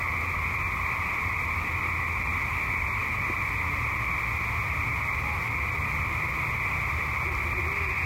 Soundscapes > Nature
Evening winter Sunday 01/14/2024
Evening sheep sound farm
rural, sunday, winter, sheep, farm, evening, frogs